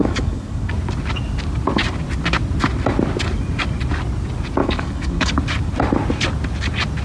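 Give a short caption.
Tennis rally on a hard court: the sharp pops of racket strings striking the ball.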